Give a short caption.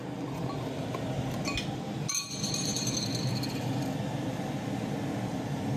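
Glass spice jars clinking sharply several times as they are handled and set down, over a steady low background hum.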